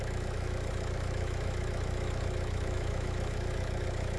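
Renault Kangoo's four-cylinder diesel engine idling steadily with an even, rapid beat; the engine is still cold.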